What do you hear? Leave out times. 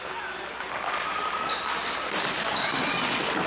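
Indoor ball hockey play: indistinct shouting and talk from players and onlookers.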